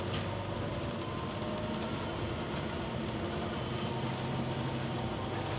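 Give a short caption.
Cabin noise inside a moving Volvo B9TL / Wright Eclipse Gemini 2 double-decker bus: the diesel engine and driveline hum rises and falls with speed, with a whine rising in pitch as it pulls away. Road noise runs underneath, with small rattles from the fittings.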